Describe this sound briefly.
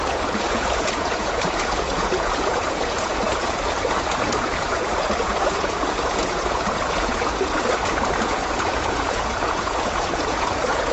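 Water running steadily over the rocks of a small disappearing (pondless) backyard waterfall, an even trickle and splash.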